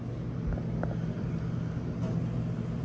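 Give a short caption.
A steady low mechanical hum.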